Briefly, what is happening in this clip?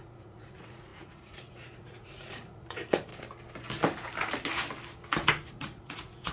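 Scissors cutting a thin plastic placemat.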